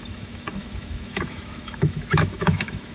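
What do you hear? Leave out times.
Light, irregular clicks and taps of metal multimeter probe tips touching and scraping the screw terminals of a plastic connector strip.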